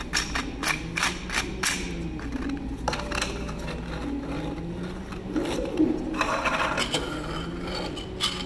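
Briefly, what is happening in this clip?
3D-printed PLA spherical roller bearing being turned by hand and rolled on a desktop: the plastic rollers click and rattle against the races, with light scraping, in quick irregular runs.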